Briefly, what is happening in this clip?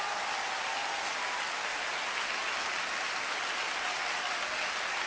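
Audience applauding steadily in a concert hall.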